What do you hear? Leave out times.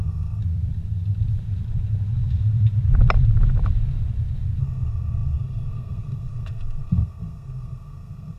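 Low rumble of a car's engine and tyres heard from inside the cabin as it rolls slowly at low speed.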